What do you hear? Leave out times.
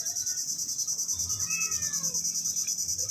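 A steady, high-pitched chorus of insects buzzing.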